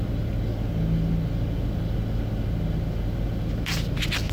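Steady low background hum, with a few short clicks close together near the end.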